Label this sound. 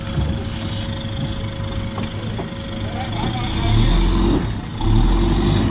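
truck engine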